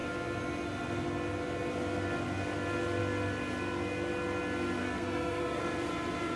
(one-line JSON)
{"title": "neoscenes: Splinter Orchestra at the ABC, live", "latitude": "-33.88", "longitude": "151.20", "altitude": "20", "timezone": "Australia/NSW"}